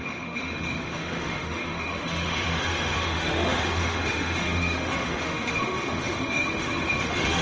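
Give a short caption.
Diesel locomotive approaching with its train, the engine rumble growing steadily louder.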